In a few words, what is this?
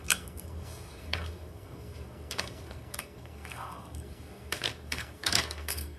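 cutlery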